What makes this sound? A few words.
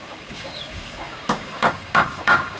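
hammer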